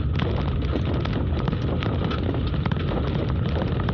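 A vehicle's steady low rumble as it drives over a rough, unpaved dirt road, with frequent short clicks and rattles from the bumpy surface.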